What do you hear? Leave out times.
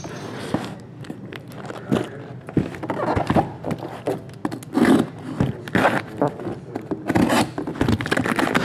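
Cardboard shipping case being opened by hand and boxed trading-card packs slid out and stacked: irregular scraping, rubbing and rustling of cardboard with sharp knocks.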